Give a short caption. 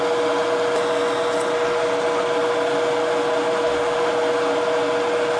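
Electric fan on a soldering bench running steadily: an even hum carrying a steady mid-pitched tone, with a few faint light ticks scattered through it.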